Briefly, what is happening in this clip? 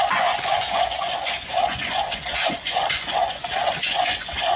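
Circa-1895 Bing toy live-steam engine running: steam hissing and sputtering, with a fast, even pulsing beat and small scattered clicks.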